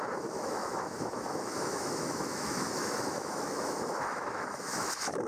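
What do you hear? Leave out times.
Water rushing and a rider sliding fast down an Aquarena enclosed tube body slide, heard from a camera riding along.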